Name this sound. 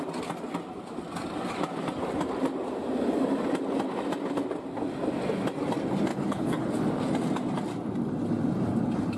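diesel train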